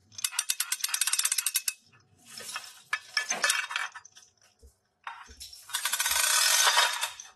Sound effects > Other mechanisms, engines, machines
#37:56 chain rubs on the metal sounds duller Pulling on a Heavy-duty pull chain -Foley-
metal, clink, machinery, chain-rattling